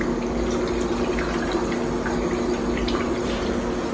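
Original wall-hung urinal flushing through its flushometer valve: water running and splashing into the bowl and draining, over a steady hum.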